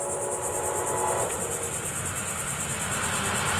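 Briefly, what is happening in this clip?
Insects buzz steadily with a fast high pulse.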